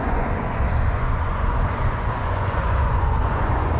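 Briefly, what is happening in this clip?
Steady hum of distant engine traffic over a low, even rumble, with no distinct events.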